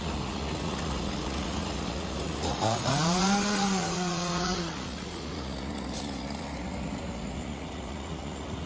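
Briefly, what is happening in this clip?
Bobcat E10 mini excavator engine running steadily as it works a selector grab, with a chainsaw revving up, cutting and dropping back to idle in three short bursts.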